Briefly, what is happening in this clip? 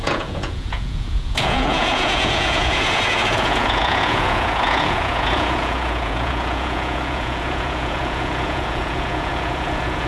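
Cabover semi truck's diesel engine starting.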